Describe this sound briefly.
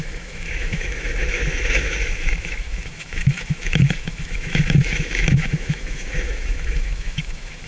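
A rider's edges scrape across packed snow on a descent, swelling into a hiss through the turns.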